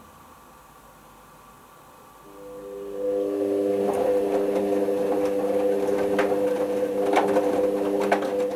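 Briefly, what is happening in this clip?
Hoover Optima OPH714D washing machine in its main wash.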